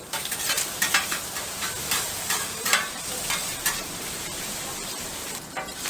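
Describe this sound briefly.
Pork intestines sizzling on a hot flat-top griddle while two slotted metal spatulas scrape and clack against the griddle, stirring and tossing them.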